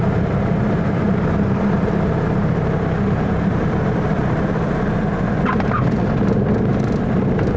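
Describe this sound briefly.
Small propeller airplane's engine and propeller running steadily, heard from inside the cockpit during the final approach and landing.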